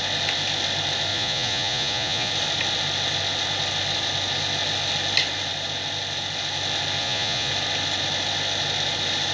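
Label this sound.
background noise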